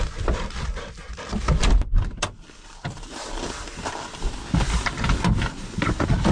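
A 1997 Land Rover Defender's rear door slammed shut about one and a half seconds in, followed by scattered knocks and rustling as someone climbs in at the driver's door.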